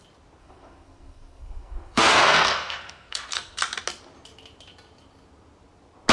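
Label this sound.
rifle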